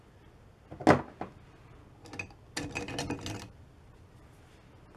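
Small clatter of painting tools being handled on a worktable: one sharp knock about a second in, then about a second and a half of light clicks and rattles.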